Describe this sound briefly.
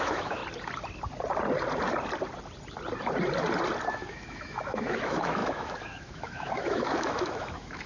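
Paddle strokes in lake water beside a bamboo raft.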